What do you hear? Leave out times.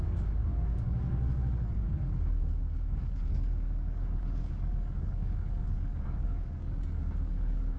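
Road vehicle engine running with a heavy, loud rumble, its pitch rising and falling several times as it accelerates and changes gear.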